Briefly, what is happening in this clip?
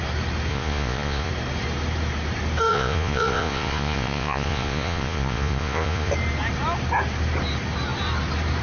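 Parade cars and trucks driving slowly past at low engine speed, a steady low engine rumble.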